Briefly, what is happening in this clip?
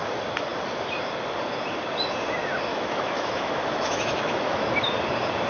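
Rainforest ambience: a distant troop of howler monkeys roaring as a steady low drone, with many short bird chirps and whistles scattered over it and a thin steady high tone.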